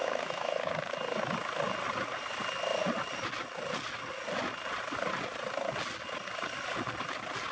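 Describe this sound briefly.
Eurocopter EC135 P2+ helicopter running on the pad, its twin Pratt & Whitney PW206B2 turboshaft engines giving a steady high turbine whine over the rotor noise.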